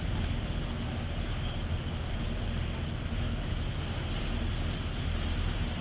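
Steady low engine drone with a constant hiss of wind on the microphone.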